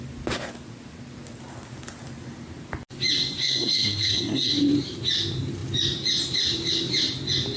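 A bird chirping in a quick run of short, high chirps, about three a second, starting about two and a half seconds in. Before that, a single click of a coin set down on a wooden tabletop.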